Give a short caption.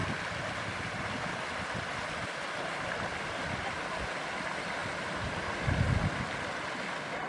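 Steady splashing of water from a floating pond aerator churning the surface of a trout pond.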